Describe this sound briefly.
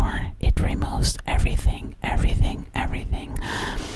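Very close, unintelligible whispering in short breathy phrases with frequent brief pauses, along with soft low thuds.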